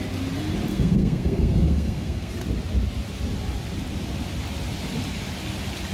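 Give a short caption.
Heavy rain with a low, uneven rumble.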